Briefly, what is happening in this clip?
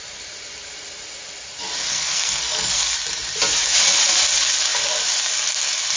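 Pineapple rings sizzling in a hot cast-iron skillet.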